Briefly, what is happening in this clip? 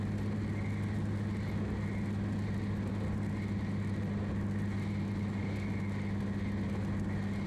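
Car driving on a wet road, heard from inside the cabin: a steady low hum of engine and tyres with an even hiss over it.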